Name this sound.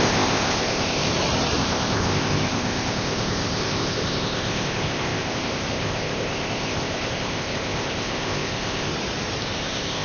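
waterfall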